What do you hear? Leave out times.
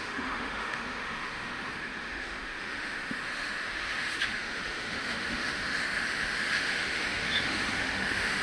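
Steady road and traffic noise around a moving bicycle.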